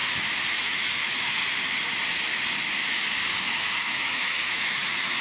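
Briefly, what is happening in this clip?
Eurofighter Typhoon fighter jets' twin EJ200 turbofans running steadily on the ground at low power, a continuous high whine over a jet rush.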